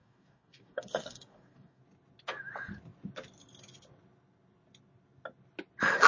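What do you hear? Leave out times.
Yanmar 4JH3-TE marine diesel being turned over by hand to clear water from its hydrolocked cylinders: scattered clicks, squelches and short noisy spurts.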